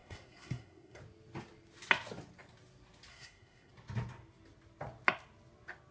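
A knife cutting through a peeled banana and knocking on a bamboo cutting board: several sharp taps at uneven intervals, the loudest about one and a half seconds in and another strong one near the end.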